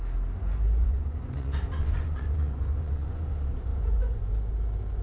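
Low, steady rumble of a double-decker bus heard from inside, engine and road noise as it drives slowly in traffic.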